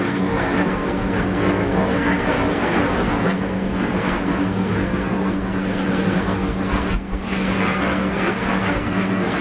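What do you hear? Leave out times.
A steady mechanical hum with a low drone, unchanging throughout, with a few faint short scratches over it.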